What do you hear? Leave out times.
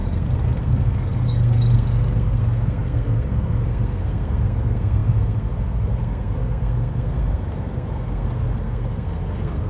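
Propane forklift's engine running with a steady low hum as it lifts a stone slab.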